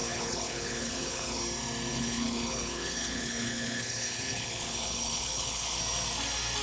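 Electric motor and rotor whine of a Blade SR radio-controlled helicopter, picked up by its onboard camera, the pitch sweeping up and down as the throttle changes.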